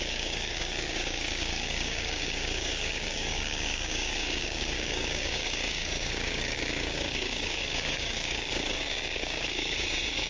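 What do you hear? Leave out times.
Helicopter running on the ground with its rotor turning: a steady high turbine whine over rotor chop.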